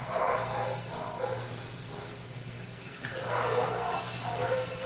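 A dog barking faintly, in short repeated barks that come in clusters, over a steady low hum.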